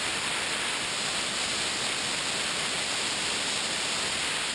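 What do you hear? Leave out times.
Steady loud rush of wind noise on the microphone of a GoPro carried by a Skywalker X5 flying wing in flight.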